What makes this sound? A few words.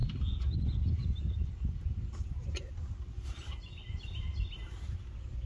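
mower parts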